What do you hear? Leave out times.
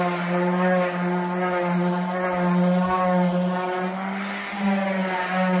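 A power tool's electric motor running at a steady pitch.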